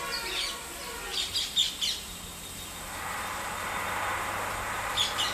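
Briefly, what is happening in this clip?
White-throated kingfisher calling.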